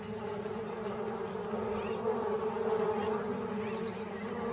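A swarm of bees buzzing steadily around a water pit. Two short high chirps come about four seconds in.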